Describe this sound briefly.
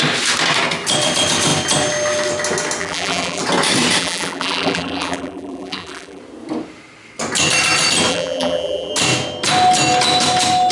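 1976 Gottlieb Surf Champ electromechanical pinball machine in play: its score chimes ring in quick runs over a steady clatter of clicks and clacks from the flippers, bumpers and relays.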